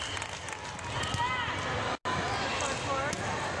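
Players' and spectators' voices in a gym, with sharp knocks of a volleyball bouncing on the hardwood floor and being struck. The sound drops out for an instant a little past halfway.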